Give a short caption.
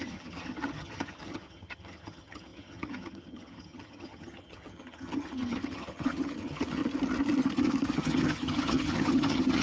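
Footsteps scuffing over wet sand and stones.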